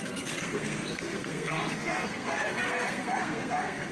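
A dog barking in a run of short barks, about two a second, through the second half, over a steady background of crowd chatter.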